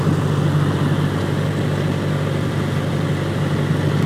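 Beechcraft A23 Musketeer's piston engine and propeller running steadily, a loud, even drone heard from inside the cockpit.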